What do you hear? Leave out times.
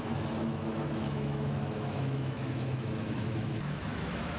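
Engines of classic cars running as the cars drive past on a city street, with traffic noise.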